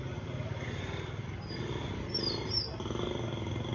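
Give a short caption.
Low, steady rumble of an engine running close by, pulsing rapidly and evenly.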